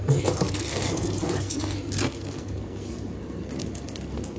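Thin clear plastic produce bag of bell peppers crinkling and rustling as it is picked up and handled, with a few sharp crackles, over the first two seconds. A low steady hum runs underneath.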